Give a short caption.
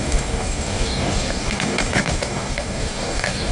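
1910 Marshall portable steam engine running with a rhythmic clatter from its moving parts and scattered sharp clicks.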